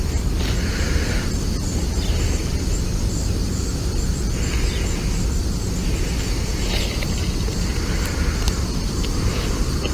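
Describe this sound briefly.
Outdoor ambience of insects chirring steadily at a high pitch over a low wind rumble, with a few small sharp clicks.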